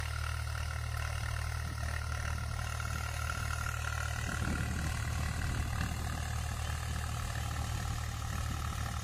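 Swaraj 735 FE tractor's three-cylinder diesel engine running steadily under load at full throttle in 2nd high gear, pulling a 16-disc harrow through ploughed soil. It grows a little louder around the middle as the tractor draws closer.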